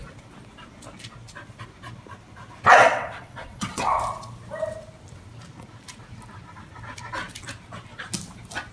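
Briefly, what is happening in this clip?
Dog panting while it jumps at a hanging blanket, with three loud, sharp barks.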